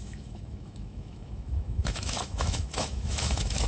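A low rumble with a single click at the start. From about halfway there is a fast, irregular run of rustles and slaps as a blue nylon mesh keep net holding a freshly caught rohu is handled and lifted from the water.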